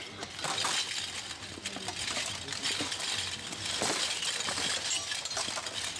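Steel plate armour, swords, a mace and shields clanking and clashing in a full-contact armoured melee (behourd): a run of sharp metal strikes and rattles throughout.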